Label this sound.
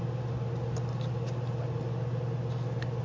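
hum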